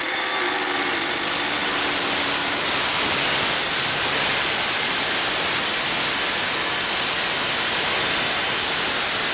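Long-handle, variable-speed angle grinder cutting with an abrasive cutting disc: a steady, loud grinding noise over the motor's whine, which dips slightly as the disc bites in. The cut stops abruptly near the end.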